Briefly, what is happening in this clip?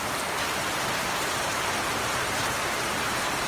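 Steady rain falling on garden plants and roofs.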